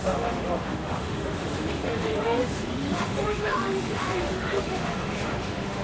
Real Food Market, Southbank, London, UK - Real Food Christmas Market
Walking around the food market.
Zoom H4n